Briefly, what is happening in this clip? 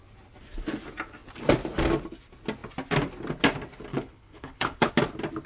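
Plastic housing parts of a GE canister vacuum cleaner being handled and fitted back together: scattered clicks, knocks and rubbing.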